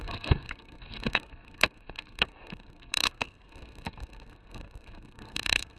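Irregular crackling clicks and knocks of a laptop being carried and jostled while walking over wet ground.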